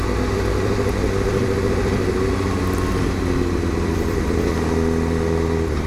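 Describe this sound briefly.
Suzuki GSX-R 1000 inline-four motorcycle engine running under way.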